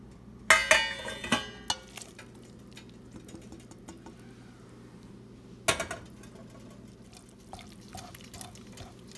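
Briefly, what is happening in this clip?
Wooden spoon stirring and mashing spinach into thick cooked toor dal in a metal cooker pot.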